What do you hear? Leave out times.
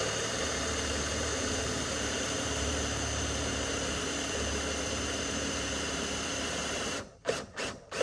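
Cordless drill boring into a wooden board.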